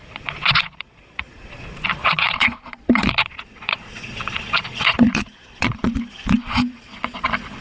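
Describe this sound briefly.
Handling noise from a GoPro camera: irregular scraping, rubbing and knocking as it is moved against skin and swim shorts, with sharp clicks among the bursts.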